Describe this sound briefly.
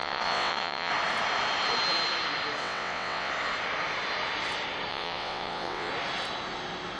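Jet engines of a Boeing 767 airliner running, a loud steady rushing noise with a thin high whine held through it.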